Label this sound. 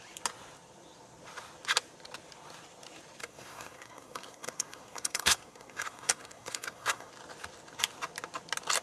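laptop case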